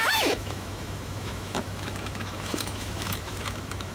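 A short zip from a plush donut pencil case being handled, in one quick pitched sweep at the start, followed by a few faint clicks and rustles of handling.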